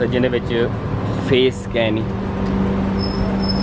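Street traffic: a steady low engine hum from road vehicles, with a man talking in short snatches over it.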